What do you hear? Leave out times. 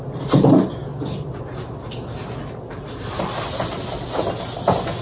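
Whiteboard eraser wiping across a whiteboard in a series of short rubbing strokes, over a faint steady hum.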